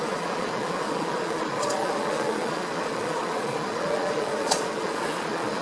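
A few sharp clicks of laptop keys as a command is typed and entered, the loudest nearly five seconds in, over a steady background hiss.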